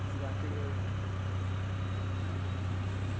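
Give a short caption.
Motorcycle engine idling with a steady low drone.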